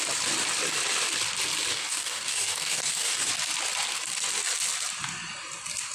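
Plastic bag crinkling and dry dog kibble being handled and mixed with wet boiled squash and chicken liver, a dense rustling with small clicks and some wet sloshing. It grows quieter near the end.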